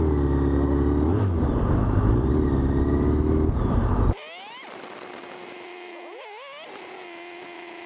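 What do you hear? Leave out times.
Sport motorcycle engine under way, its pitch rising and falling with the throttle, over heavy wind noise on a bike-mounted camera's microphone.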